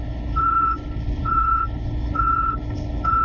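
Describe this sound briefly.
A Volvo compact excavator's diesel engine running.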